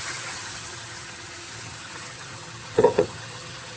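Blended tomato, onion and garlic liquid sizzling and hissing in a hot pot of browned rice and chicken, the sizzle slowly dying down as it comes to a boil. A short clatter about three seconds in.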